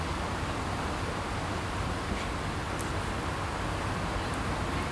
The Stile, Highfield, Southampton, UK - 008 Road noise, footsteps, voices
8 January 2017, 21:37